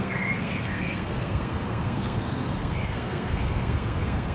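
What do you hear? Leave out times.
Birds chirping and singing on and off, several short calls at a time, over a steady low background rumble.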